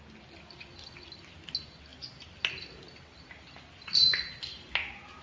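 A pet otter handling dry cat-food kibble on a tile floor: a few sharp clicks and ticks, the loudest cluster about four seconds in, along with brief thin high squeaks.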